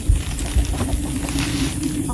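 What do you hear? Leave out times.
Domestic hens clucking faintly.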